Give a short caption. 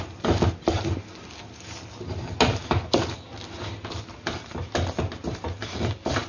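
Wooden spatula stirring and mashing thick ragi flour dough in a nonstick pan, with irregular soft knocks and scrapes against the pan. The flour is being worked into boiling water to make a cooked dough.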